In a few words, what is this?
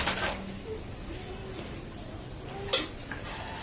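spoon on plate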